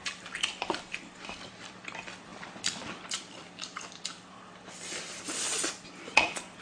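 Close-miked eating: wet chewing and lip smacks at irregular moments, with chopsticks and a spoon clicking against the dishes. A brief hiss comes about four and a half seconds in, and the loudest sharp click just before the end.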